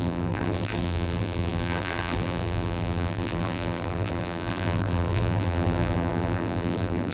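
Vegetable kebab skewers being lifted off a portable propane grill's grate and set on a baking tray, giving a few sharp clicks about half a second in and near the end, over a steady low rumble that swells for a couple of seconds past the middle.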